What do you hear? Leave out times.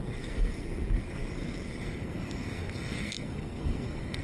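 Footsteps thudding on wooden stair treads, with wind buffeting the microphone.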